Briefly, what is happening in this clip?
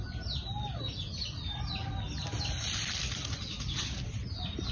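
Outdoor ambience: small birds chirping repeatedly in the background over a steady low rumble and a faint high hiss, with a few brief rustles and scuffs.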